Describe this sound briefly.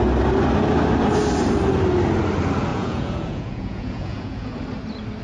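Mack LR garbage truck's engine running steadily.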